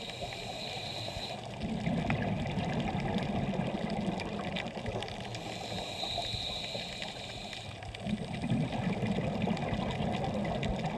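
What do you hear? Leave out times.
Scuba diver breathing through a regulator underwater.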